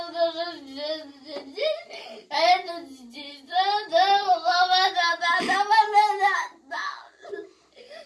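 A young boy singing drawn-out, wordless notes in a wavering voice, in several phrases with short breaks between them. The longest and loudest phrase runs through the middle of the stretch.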